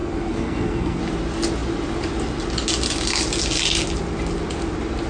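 A person biting into crispy fried-and-roasted chicken skin and meat. A burst of crackly crunches comes about three seconds in after a few small clicks.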